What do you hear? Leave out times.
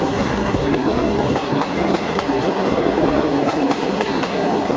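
R40 slant-front subway train pulling out of a station.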